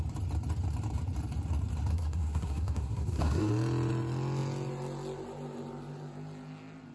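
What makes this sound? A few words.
drag car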